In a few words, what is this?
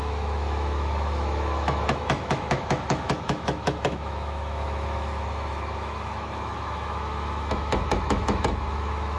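dent puller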